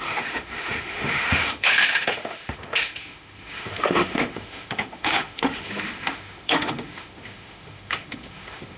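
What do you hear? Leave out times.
Salvaged circuit boards and small metal parts clattering and clinking as they are slid, stacked and picked up on a wooden workbench.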